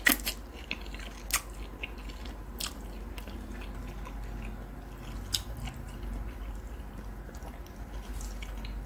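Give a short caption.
Close-miked chewing of a mouthful of instant fried noodles.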